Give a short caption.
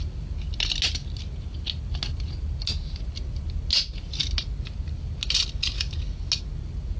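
Hard plastic parts of an SMP Gaoking model-kit robot clicking and snapping as they are handled and moved into place: a dozen or so sharp, scattered clicks, a few of them louder.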